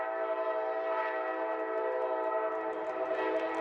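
A loud horn chord of several notes, held steady without a break, that cuts off suddenly.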